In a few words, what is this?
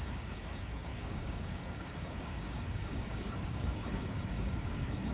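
insect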